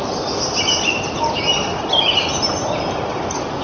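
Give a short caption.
Forest ambience: small birds chirping and calling again and again over a steady background hiss.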